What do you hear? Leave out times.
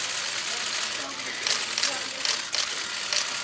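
Dense, rapid clicking of many press camera shutters firing in bursts, over a low hubbub of voices.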